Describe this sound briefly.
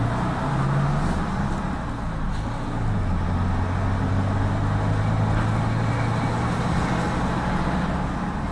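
Route-taxi minibus heard from inside its cabin, the engine pulling away through the gears.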